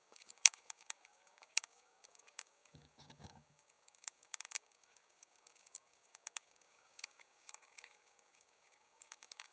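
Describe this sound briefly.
Scattered light clicks and taps of metal parts being handled and fitted together as a cast metal handle is set onto the body of a 1930s Syntron electric hammer.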